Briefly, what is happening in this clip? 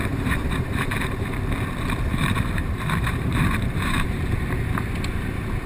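Yamaha MT-07's parallel-twin engine running as the motorcycle is ridden, with wind rushing over the microphone.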